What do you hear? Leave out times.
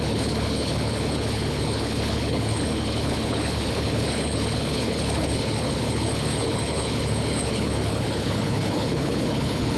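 Khlong Saen Saep express boat under way: its diesel engine runs steadily under the rush of water spraying past the hull.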